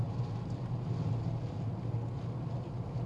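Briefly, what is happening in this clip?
Ford Fiesta on the move, heard from inside the cabin: a steady low drone of engine and tyre noise.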